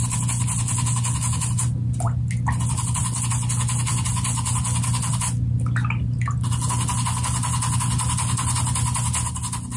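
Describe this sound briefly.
Brush scrubbing the sole of a rubber sandal.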